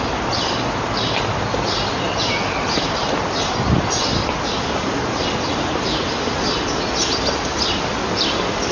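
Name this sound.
bird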